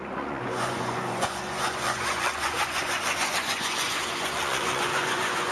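Fireworks on a frame carried by a person burning and spraying sparks: a loud, steady fizzing rush with rapid fine crackling.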